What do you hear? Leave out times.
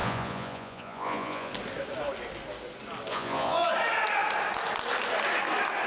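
Indoor basketball game echoing in a large sports hall: the ball bounces repeatedly on the court floor, sneakers give short high squeaks now and then, and players call out to each other.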